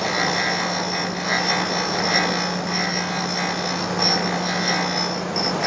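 Surface grinder's abrasive wheel grinding the end of a steel shaft to a crisscross finish, over the steady hum of the spindle motor. The grinding hiss swells and fades in quick, uneven pulses as the shaft is turned against the wheel.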